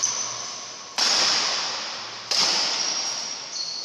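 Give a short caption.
Badminton rally.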